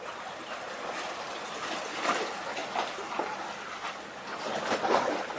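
Water lapping and trickling, with a few irregular louder splashes about one and a half and four and a half seconds in.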